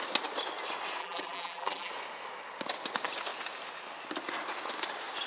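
Tennis rally on an indoor hard court: repeated sharp pops of racquets striking the ball and the ball bouncing, over a steady background hiss.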